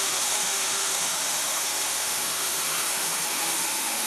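DeWalt jobsite table saw running steadily, blade spinning, as the tapering-jig sled is fed toward it for a test cut.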